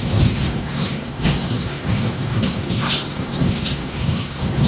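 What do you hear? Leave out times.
Shower spray running steadily, with irregular splashes and spatters as the water hits.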